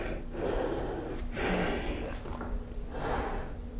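A woman's breathing: a few soft breaths in and out, about a second apart, while she holds a yoga chair pose.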